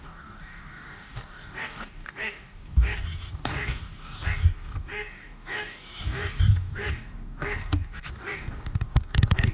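Duck quacking in a long run of short calls, about two a second, with occasional low thumps.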